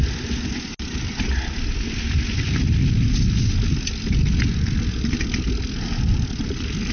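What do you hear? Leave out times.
YT Capra mountain bike riding down a rough trail: a surging low rumble of wind and tyres.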